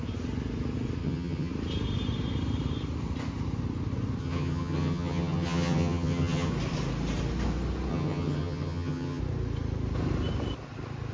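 Motorcycle engine running at road speed, its pitch rising and falling as the rider works the throttle through the middle of the stretch. A brief high beep comes about one and a half seconds in, and a shorter one near the end.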